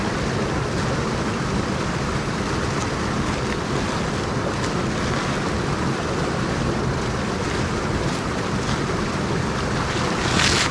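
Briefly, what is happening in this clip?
A shallow stream running steadily over its bed, a continuous rushing hiss.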